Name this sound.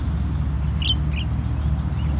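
myna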